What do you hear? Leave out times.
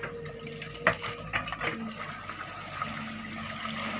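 SANY hydraulic excavator's diesel engine running steadily while its bucket digs through wet, sloppy mud, with scattered clanks and knocks of the bucket and the squelch of the mud.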